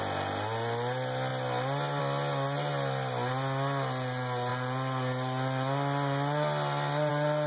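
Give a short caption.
Jonsered 2091 two-stroke chainsaw (93 cc) on a chainsaw mini mill, ripping a pine cant lengthwise with low-profile rip chain on a 20-inch bar. The engine runs at high revs throughout. Its pitch swoops up and down several times in the first part.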